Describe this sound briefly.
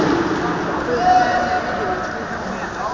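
Live ice hockey play on an indoor rink.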